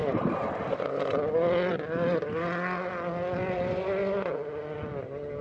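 Rally car engine at high revs on a gravel special stage. Its pitch dips and climbs again a few times.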